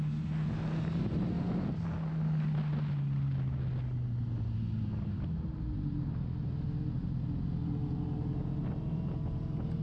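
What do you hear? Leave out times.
Honda CBR1000's inline-four engine running under way.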